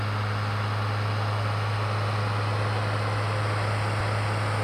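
Schlüter Super 1250V tractor's six-cylinder diesel engine running steadily under load while pulling a cultivator through the soil: an even, constant low engine drone.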